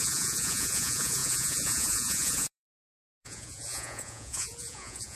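Steady rush of running water. It cuts off suddenly about two seconds in, and after that the sound is quieter, with a child's faint voice near the end.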